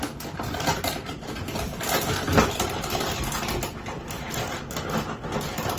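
Light, rapid clicking and rustling as things are handled while a cat's dinner is being got ready, with a sharper click about two and a half seconds in.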